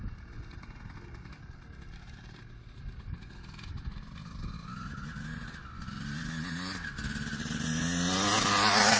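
Motocross dirt bike engine approaching across a field, getting louder and rising in pitch as the rider accelerates, loudest as it comes close near the end, then dropping off suddenly.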